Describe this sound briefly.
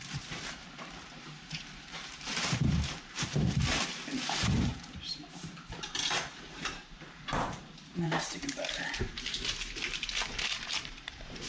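Kitchen handling noises around a large aluminium stockpot on an electric stove: scattered clinks, knocks and a few heavier thuds at irregular moments, with faint talk in the background.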